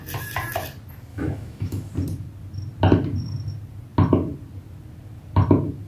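Jeti DS-24 transmitter's buttons clicking while its menus are stepped through: several separate sharp clicks, three of them loud, with a couple of short high beeps. A brief rustle of handling comes first.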